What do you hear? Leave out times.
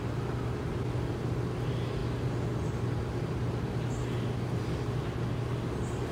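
Steady low hum and rumble of background noise, with a few faint, short, high chirps.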